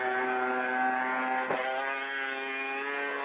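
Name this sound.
snowmobile engine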